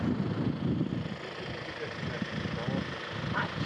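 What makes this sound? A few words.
speech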